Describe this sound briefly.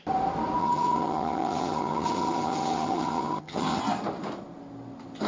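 Electric joint motors and gearing of the G1 prototype robot arm running as the arm moves, giving a whine of two steady tones over mechanical noise.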